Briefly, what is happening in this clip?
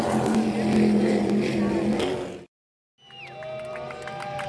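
Offshore racing powerboat engines droning across the water, several pitches at once, each slowly falling as the boats run past.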